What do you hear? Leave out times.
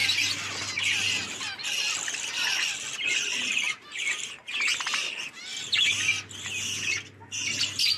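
A flock of budgerigars chattering without pause, a dense mix of warbles, chirps and squawks, with sharp clicks here and there.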